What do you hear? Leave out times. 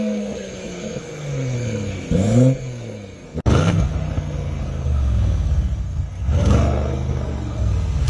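BMW M240i's turbocharged straight-six being revved at a standstill, a dozen or so quick blips each rising and falling in pitch.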